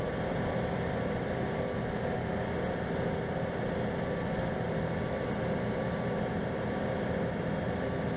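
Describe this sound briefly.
New Holland T7.245 tractor's six-cylinder diesel engine running steadily under load while pulling a five-furrow plough.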